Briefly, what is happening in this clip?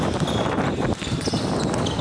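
Pickup basketball game: a basketball bouncing on the hard court, sneakers squeaking in short high chirps, and players' voices calling out.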